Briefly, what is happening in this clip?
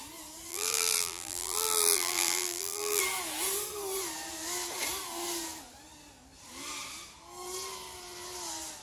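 FPV racing quadcopter's electric motors and propellers whining, the pitch swinging up and down as the throttle is punched and eased through turns.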